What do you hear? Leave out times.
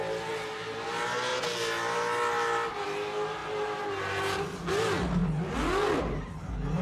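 A car's engine revving hard and over and over during a burnout, its pitch climbing and dropping again and again, with the rear tires spinning and squealing on the pavement.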